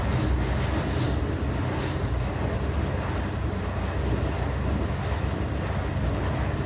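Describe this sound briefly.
Diesel railcar running steadily at speed, heard from inside at the rear of the car: a continuous low rumble of engine and wheels on rail, with a few faint clicks of the wheels over the track.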